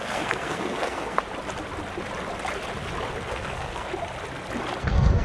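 Seawater sloshing and trickling: an even hiss with many small splashing ticks.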